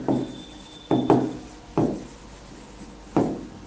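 Stylus writing on an interactive touchscreen display board: a faint, uneven series of about seven short taps and strokes as letters are written.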